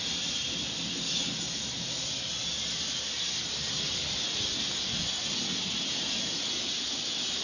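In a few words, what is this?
steam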